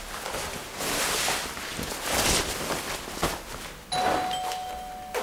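Fabric rustling as a shirt is pulled on in a hurry, then a doorbell chime rings about three and a half seconds in and fades.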